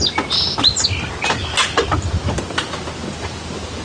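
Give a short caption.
Chipmunk squeaking.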